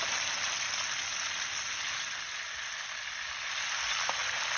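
Fish deep-frying in a large pan of hot oil: a steady, even sizzle of bubbling oil.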